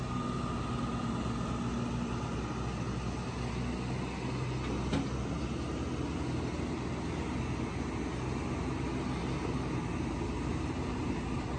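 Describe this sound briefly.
Diesel engines of JCB backhoe loaders running hard under load, pushing a loaded truck trailer stuck in mud.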